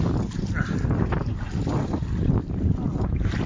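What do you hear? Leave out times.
Wind buffeting a phone's microphone, with water sloshing and splashing as people wade through waist-deep sea.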